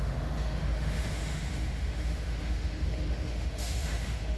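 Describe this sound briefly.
Slow freight train rolling past close by.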